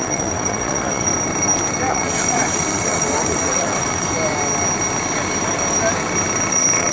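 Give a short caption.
Steady hiss of a fire hose nozzle spraying water over a firefighter in turnout gear for gross decontamination, over a steady mechanical drone with a thin high whine.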